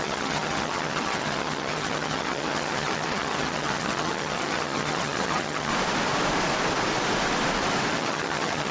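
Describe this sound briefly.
Waterfall pouring over a rock ledge and cascading down rocky steps: a steady, unbroken rush of falling water.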